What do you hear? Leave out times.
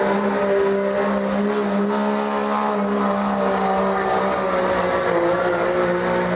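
Dodge Ram pickup's Cummins turbo-diesel engine held at high revs under full load as the truck drags a weighted pulling sled, its tires spinning in the dirt.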